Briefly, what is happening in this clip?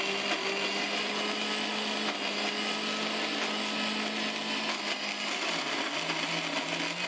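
Electric mixer grinder running with its small stainless-steel jar, grinding soaked urad dal into a smooth batter.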